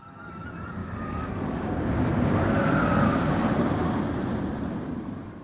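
A rushing, rumbling swell of noise that builds for about three seconds and then fades out, with a faint high whine riding on top.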